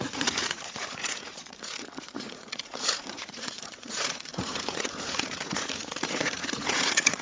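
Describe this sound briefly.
Ice skate blades scraping and carving over rough outdoor pond ice: a continuous irregular scratchy crackle with louder strokes here and there.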